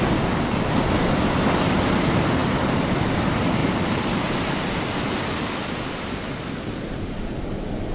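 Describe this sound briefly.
Ocean surf washing ashore.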